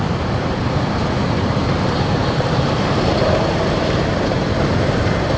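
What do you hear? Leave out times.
City road traffic heard from a motorbike waiting in a queue of cars and motorbikes.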